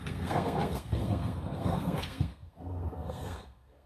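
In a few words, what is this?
dog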